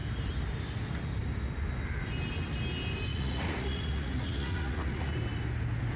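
Steady low rumble of outdoor background noise, like a distant engine, with no speech. Faint high-pitched tones come and go around the middle.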